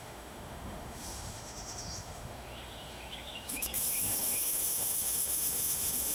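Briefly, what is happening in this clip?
Fly reel's click-and-pawl ratchet buzzing as line is wound in while playing a hooked trout.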